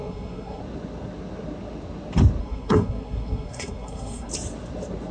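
Two heavy thumps about half a second apart, over the steady low hum of a stationary car's cabin, followed by a few faint clicks.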